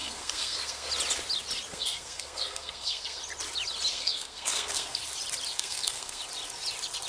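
Small birds chirping busily in the background, many short quick calls overlapping, over a faint low hum that fades about five and a half seconds in.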